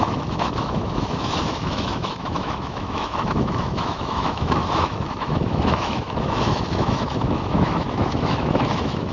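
Wind buffeting the microphone while a mountain bike rolls fast down a loose rocky trail, its tyres crunching over gravel and stones and the bike rattling with many small knocks.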